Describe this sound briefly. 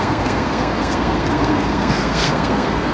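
Steady outdoor city rumble of distant engines, with a faint hum and a few light clicks.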